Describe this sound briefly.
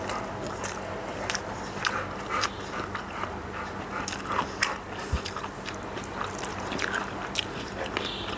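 Close-miked eating: chewing and lip smacks, with fingers mixing rice on a metal plate, a run of short wet clicks throughout over a faint steady low hum.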